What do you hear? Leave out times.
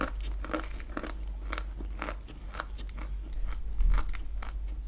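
Close-miked biting and chewing of dry grey clay with cream: a continuous run of small gritty crunches and crackles.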